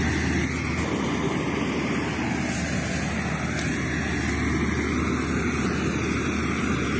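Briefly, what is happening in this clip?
Motor of a toy JCB-style excavator running steadily: a low hum with a fainter whine that rises and falls as it works.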